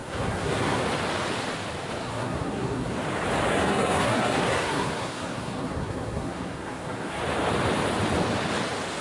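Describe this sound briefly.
Sea waves breaking on rocks.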